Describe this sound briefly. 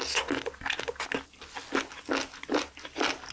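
Close-miked chewing of raw shellfish eaten straight from the shell.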